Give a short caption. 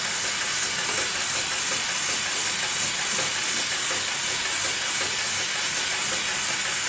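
Automatic industrial sewing machine running steadily as it stitches through a thick stack of cotton cloth to make a buffing wheel, with a steady hiss over it.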